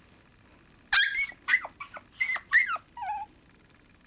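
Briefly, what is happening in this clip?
Chihuahua puppy yipping.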